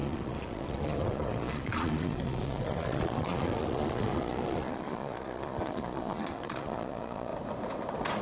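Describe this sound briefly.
Skateboard wheels rolling over rough street pavement, a continuous rumble, with several sharp clacks of the board striking the ground scattered through it.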